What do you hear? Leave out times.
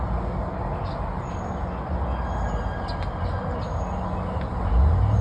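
Outdoor background of small birds chirping in short, high calls over a low rumble.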